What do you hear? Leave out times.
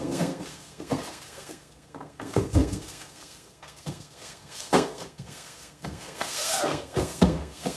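Cardboard boxes being handled: a retail box sliding out of an outer cardboard shipping box, with an irregular string of scrapes, rustles and knocks as the boxes are pulled apart and set on a wooden workbench.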